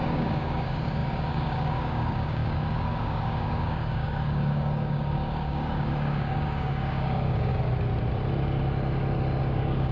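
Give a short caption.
Quad bike engine running steadily under way over a dirt track.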